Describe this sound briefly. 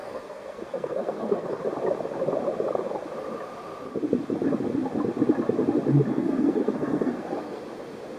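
A scuba diver's exhaled air bubbling out of the regulator, heard underwater.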